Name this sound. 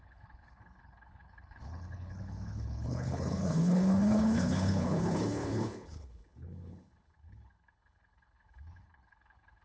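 car engine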